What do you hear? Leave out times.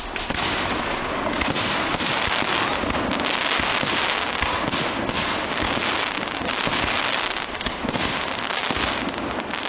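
Fireworks display.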